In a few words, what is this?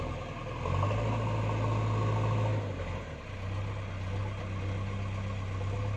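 diesel engine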